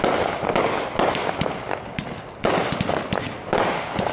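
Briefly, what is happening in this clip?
Aerial fireworks in a finale barrage.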